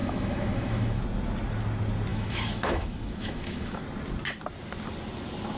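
Two sharp clicks from small tools being handled, the first about halfway in and the loudest, the second about three-quarters in with a small tick just after, over a low steady hum in the first half.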